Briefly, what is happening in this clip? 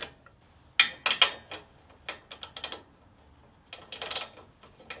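Metal clicks and clatter of a valve cover being fitted back onto a Briggs & Stratton OHV engine and its screws started with a socket wrench.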